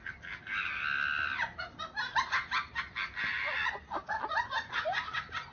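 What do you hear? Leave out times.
A husky-type dog's rapid high cries and yelps.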